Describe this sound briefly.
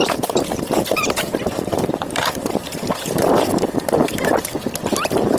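Small fishing boat on the sea: water slapping against the hull with irregular knocks and clicks.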